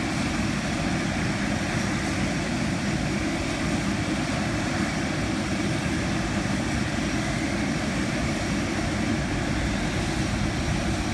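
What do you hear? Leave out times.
Boeing 777 jet engines at taxi power as the airliner rolls slowly past close by: a loud, steady engine noise with a faint steady whine over it.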